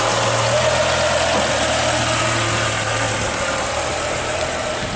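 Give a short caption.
BMW E60 M5's 5.0-litre V10 idling just after starting.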